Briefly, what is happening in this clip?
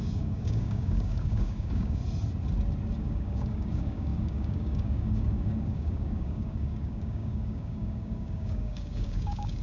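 Steady low rumble of a car's road and engine noise, heard from inside the moving car. A faint whine wavers slightly in pitch, and there is a single sharp click late on.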